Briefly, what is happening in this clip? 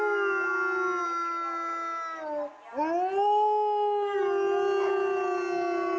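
Two timber wolves howling together, reacting to the zoo's morning public-address announcement.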